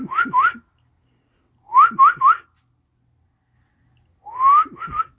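A person whistling to call puppies: three groups of three quick, rising whistles, about two seconds apart.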